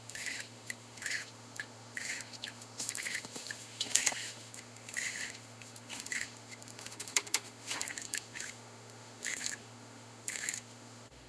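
Antifreeze dripping from both sides of a radiator as it drains, in irregular drips about two a second. A steady low hum runs underneath.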